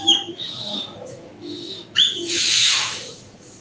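Felt-tip marker squeaking faintly in short strokes on a whiteboard, then a louder breathy hiss about two seconds in that lasts about a second.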